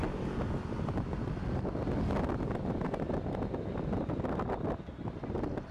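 Loud wind noise buffeting the microphone of a camera riding on a moving motorcycle, with the motorcycle's running and road noise underneath.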